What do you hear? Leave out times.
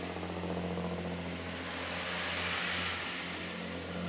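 Class 166 diesel multiple unit pulling away: its diesel engines run at a low idle.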